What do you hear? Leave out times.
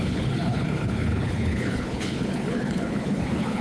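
Outdoor ambience: a steady low hum with a wash of distant people's voices.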